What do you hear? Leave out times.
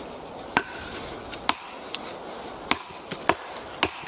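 A wooden baton striking the spine of a fixed-blade bushcraft knife, driving the blade across the grain of a log.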